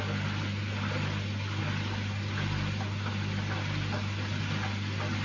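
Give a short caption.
Hoover Dynamic front-loading washing machine turning its drum on a delicate 40 °C wash, laundry tumbling.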